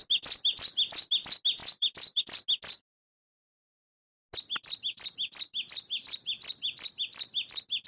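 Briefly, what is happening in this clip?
Cinereous tit (gelatik batu) singing a loud, shrill, rapidly repeated two-note phrase.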